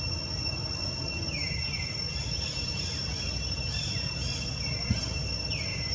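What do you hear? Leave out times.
Steady high-pitched insect drone in two constant tones, with short falling chirps scattered through it and a low steady rumble beneath.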